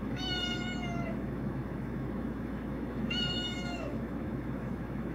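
A cat meowing faintly twice, each meow lasting under a second and dropping in pitch at the end, over a steady low hum.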